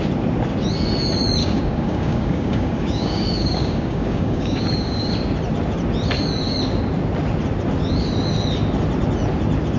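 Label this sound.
chirps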